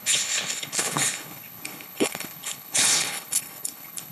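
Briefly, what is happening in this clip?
A Yorkshire terrier tussles with a toy armadillo, making scattered short scuffling noises.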